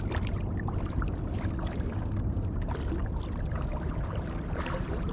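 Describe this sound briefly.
Shallow water sloshing and trickling, with many small splashes and drips scattered through it.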